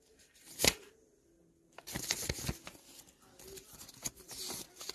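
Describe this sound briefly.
Sheets of paper being handled by fingers: irregular rustling and crinkling with short clicks.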